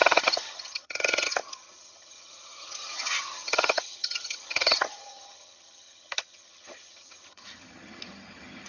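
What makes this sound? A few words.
mallet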